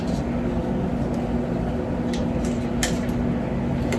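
Steady low room hum with one even tone, with a few faint light clicks and taps from a plastic compact powder case being handled.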